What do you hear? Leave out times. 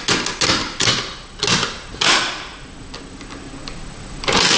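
TIM-Unitas stepped drum mechanical calculator worked by hand: sharp single clicks as keys are set and the carriage is shifted.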